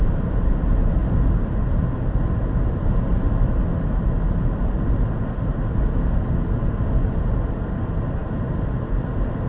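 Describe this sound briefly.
A steady low rumbling noise with a few slight swells in level and no distinct events.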